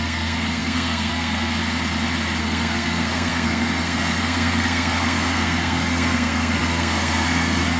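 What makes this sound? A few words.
tractor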